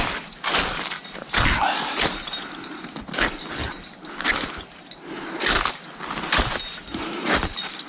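A climber's footsteps crunching in snow and scuffing on rock along a mountain ridge, an uneven step about once a second.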